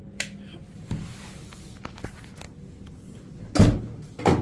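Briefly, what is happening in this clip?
A few sharp clicks and knocks from handling.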